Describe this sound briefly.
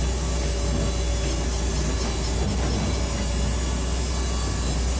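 Steady loud machinery noise with a constant low hum, typical of a large woodworking machine running in the shop.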